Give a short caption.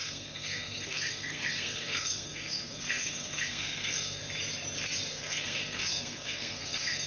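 A roomful of people playing hand percussion together in a free group improvisation: tambourines, shakers and other small jingling and rattling instruments in a continuous dense shimmer of jingles and clicks, over a steady low hum.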